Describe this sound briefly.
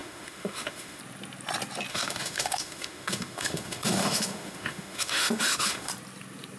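Water splashing and dripping as a raw whole chicken is washed by hand in a metal basin. Later come scattered sharp knocks and clatter as the chicken is handled on a wooden chopping board.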